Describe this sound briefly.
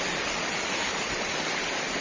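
Steady outdoor rushing noise with an even high hiss over it.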